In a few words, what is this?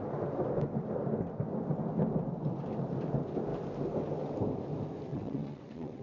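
thunderstorm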